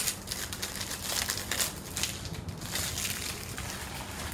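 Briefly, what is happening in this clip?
A thin plastic packaging bag crinkling and rustling as it is opened and handled.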